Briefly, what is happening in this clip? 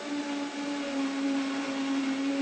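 High-powered countertop blender running loud, blending a thick green smoothie of leafy greens, fruit and milk.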